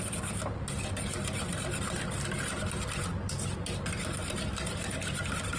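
Wire whisk beating a custard of eggs, milk and spices in a stainless steel bowl: a quick, uneven run of scraping and clinking strokes against the metal, over a steady low hum.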